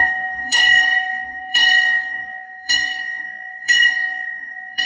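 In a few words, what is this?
bell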